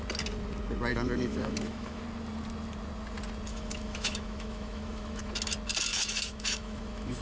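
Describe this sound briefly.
Steady hum of a bucket truck's running engine.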